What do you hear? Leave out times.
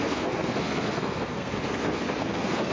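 Wind blowing across the camera microphone: a steady, loud rushing noise with no distinct events.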